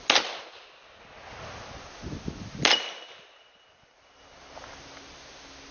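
9mm pistol shots fired one-handed, slowly: two shots about two and a half seconds apart and a third at the very end. A high ring from a struck steel target lingers for nearly two seconds after the second shot.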